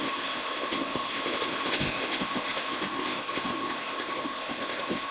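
Electric hand mixer running steadily, its beaters churning through thick chocolate cake batter in a bowl, with a constant motor whine.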